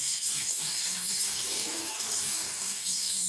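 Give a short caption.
Flexible-shaft grinder spinning a homemade abrasive disc, cut from an old cutting wheel, as it grinds away spot-weld deposits in the crankshaft bearing seat of an aluminium Yamaha F1ZR crankcase.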